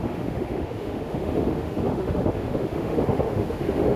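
Rough ocean surf breaking and washing up the beach, with gusty wind rumbling on the microphone.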